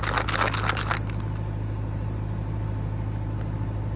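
A quick clatter of rattling clicks for about the first second, then a steady low hum.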